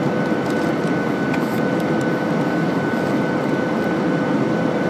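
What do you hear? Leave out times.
Airliner cabin noise in flight, heard beside the wing: the turbofan engines' steady drone and rushing airflow, with a constant hum and a higher steady whine on top.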